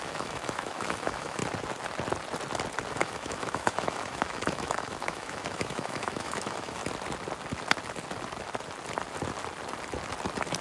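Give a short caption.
Heavy rain falling steadily on a tent and the grass around it, with many sharp single drop hits standing out from the hiss.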